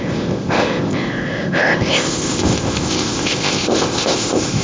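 Lawn sprinkler's pop-up spray head hissing steadily as it sprays water over grass, starting suddenly about two seconds in after quiet room tone.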